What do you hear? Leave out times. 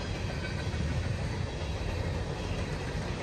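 A train rolling past close by, its wheels on the track making a steady, loud rumble.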